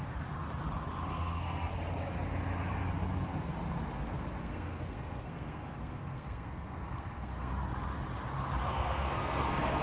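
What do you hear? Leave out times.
Road traffic.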